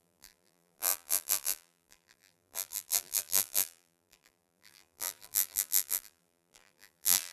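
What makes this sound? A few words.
air blow gun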